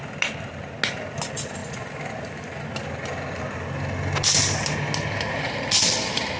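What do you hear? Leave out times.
Hand hammer striking a hot axe head on a small anvil.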